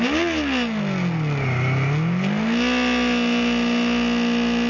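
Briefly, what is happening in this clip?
Sport motorcycle engine heard onboard at a race start. A deep rumble.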